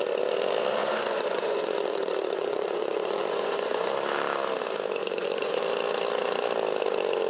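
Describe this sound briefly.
Propeller engines of a 1:8 scale Dash 8 radio-controlled model airliner running steadily on the ground, the pitch wavering slightly.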